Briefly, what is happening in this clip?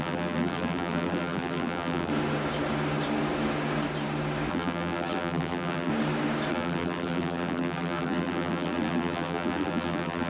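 A steady mechanical hum with constant low tones and a hiss, at an even level.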